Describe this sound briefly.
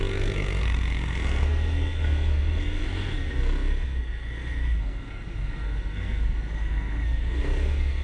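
Kawasaki KLX 300 single-cylinder four-stroke dirt bike riding on a dirt trail.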